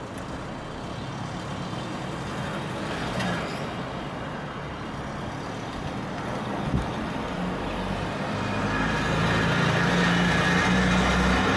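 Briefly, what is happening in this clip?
City road traffic: motor vehicles passing.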